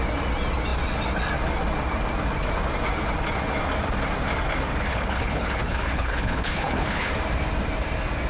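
Class 121 'bubble car' diesel railcar running as it moves slowly off, its underfloor diesel engines a steady low rumble. A single sharp click comes about two-thirds of the way through.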